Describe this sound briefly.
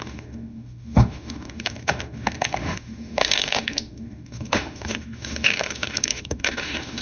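Paper-and-cardboard cover of an Anastasia Beverly Hills eyeshadow palette being sliced and peeled away from its plastic tray, its glue softened by heating: rustling tearing with a few sharp snaps.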